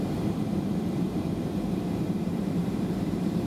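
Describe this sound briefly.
Cabin noise of a Boeing 737-800 heard from a seat beside its CFM56-7B turbofan engine: a steady noise of engine and rushing air at cruise.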